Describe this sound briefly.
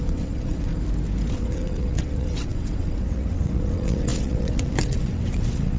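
Stems and dry leaves of tall waterside plants rustling and crackling as a hand pushes through them, with scattered light ticks over a steady low rumble of wind or handling on the phone's microphone.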